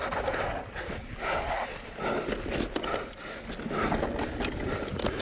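Mountain bike racing down a dry dirt trail: a steady rumble of tyres and wind on the microphone, with many small clicks and rattles from the bike over the rough ground. Over it come the rider's quick, hard breaths, repeating every half second or so.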